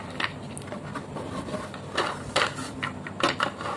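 A plastic cake turntable being handled and turned over, giving several short plastic clicks and knocks with light rubbing, most of them in the second half.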